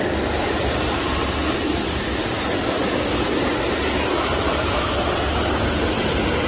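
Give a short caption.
Christ Genius Vitesse automatic car wash running through a wash cycle: a steady rushing noise with a low machine hum underneath.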